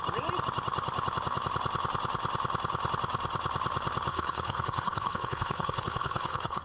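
Stock CZ Scorpion Evo airsoft electric gun firing one long full-auto burst: a rapid, even clatter of the gearbox cycling over a steady motor whine, cutting off suddenly about six and a half seconds in.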